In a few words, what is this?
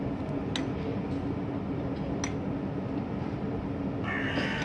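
crow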